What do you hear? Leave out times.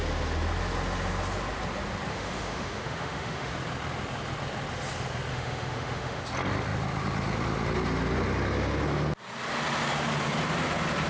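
Diesel engines of classic Scania trucks running as they drive slowly past.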